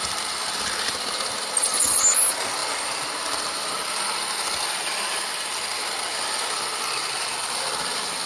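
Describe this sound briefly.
HO-scale model train running along the track, heard from a camera mounted on it: a steady mechanical rattle and hum from the motor and wheels.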